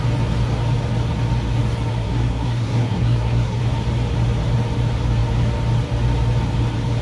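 Steady low hum and even rushing noise of a room air-conditioning unit running.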